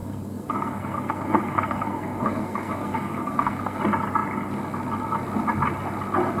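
Rain falling in a steady drizzle, heard as live audio from an outdoor Ring camera through a small smart-display speaker, thin and crackly; it comes in about half a second in.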